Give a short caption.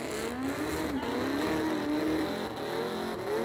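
A car's engine revving hard during a burnout, its pitch rising and falling over and over as the throttle is worked. Under it runs the hiss and squeal of the rear tyres spinning on the pavement and throwing thick smoke.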